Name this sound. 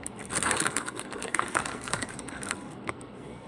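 candy wrapper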